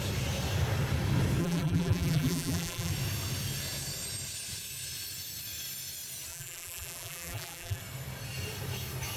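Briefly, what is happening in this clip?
Loaded coal hopper cars of a freight train rolling past, steel wheels on the rails giving a steady high-pitched squeal and hiss over a low rumble.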